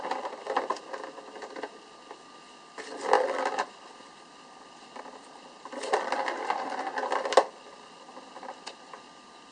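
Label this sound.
cat toy ball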